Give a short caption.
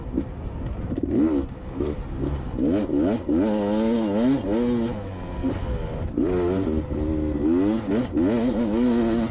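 Dirt bike engine running under changing throttle as it is ridden along a rough dirt trail, its revs rising and falling again and again.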